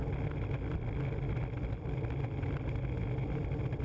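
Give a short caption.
Skateboard urethane wheels rolling over rough asphalt: a loud, steady rumble carried straight into a camera mounted on the board.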